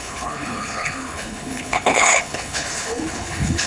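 Handling noise from a handheld phone camera being moved: a loud brief rustle about two seconds in and a low bump near the end, after a faint high-pitched wavering call about half a second in.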